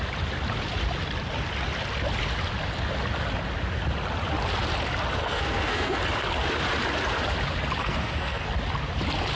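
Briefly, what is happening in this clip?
Water rushing and splashing along the hull of a WindRider 16 trimaran under sail in choppy water, with wind buffeting the microphone.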